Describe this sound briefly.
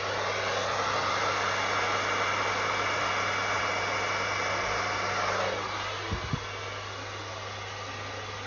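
Handheld hair dryer blowing, used to blow wet acrylic paint out across a canvas in a Dutch pour.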